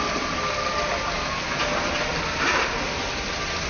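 Water pouring steadily from wall spouts and splashing into a stone channel, with a brief louder surge a little past halfway.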